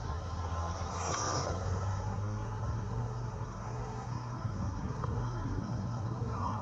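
Tamiya TT02 radio-controlled car on a high-speed run: a brief motor whine about a second in, dropping in pitch as the car passes, over a steady low rumble.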